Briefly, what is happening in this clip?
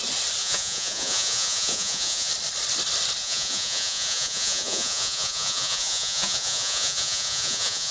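Chicken pieces sizzling as they fry in a clay pot (handi), stirred with a ladle.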